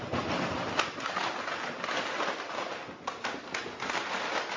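Packaged soft-plastic fishing baits poured out of a cardboard box, a continuous crackling clatter of plastic packets landing on a concrete floor, with a sharper click about a second in.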